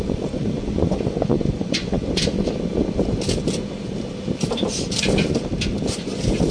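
Steady, uneven low rumble, with scattered short clicks and rustles from hands working on a fitting, mostly in the middle and second half.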